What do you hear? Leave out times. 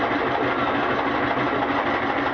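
Boat engine running steadily, holding an even pitch and loudness throughout.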